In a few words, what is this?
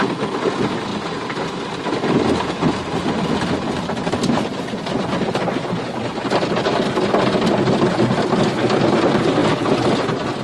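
car wash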